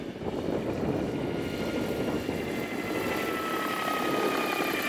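Jakadofsky Pro 7000 model turbine of an RC scale Lama helicopter, its whine slowly falling in pitch over the rush of the rotor blades as the helicopter comes down to land after its closing autorotation.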